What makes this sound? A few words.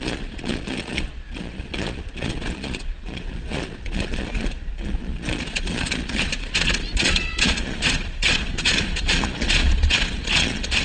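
children banging objects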